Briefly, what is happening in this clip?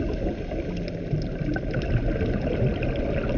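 Underwater ambience recorded by a GoPro 4 sealed in its waterproof housing: a steady, muffled low rushing of water.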